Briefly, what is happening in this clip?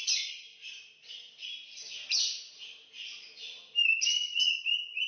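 Sooty-headed bulbul singing: quick runs of bright chirps and short whistled trills.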